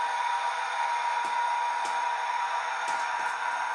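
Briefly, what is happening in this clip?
A steady mechanical whir with a constant high whine, even in level, with no speech over it.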